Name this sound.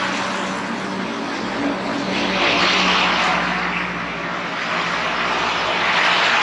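car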